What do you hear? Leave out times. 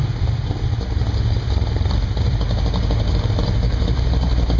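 1972 De Tomaso Pantera's V8 engine running as the car rolls slowly past and pulls up.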